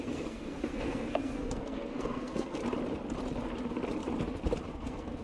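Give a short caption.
Mountain bike riding down a dry dirt singletrack: the tyres roll over dirt and gravel and the bike rattles and clicks over bumps, with wind on the microphone.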